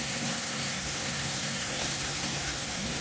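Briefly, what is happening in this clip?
Food sizzling as it fries in a hot pan, a steady crackling hiss.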